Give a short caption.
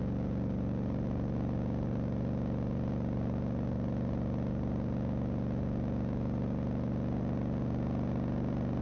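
Triumph Scrambler 1200 XC's 1200 cc parallel-twin engine running under way, heard from the rider's seat.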